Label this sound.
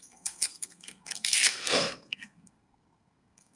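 onion peeling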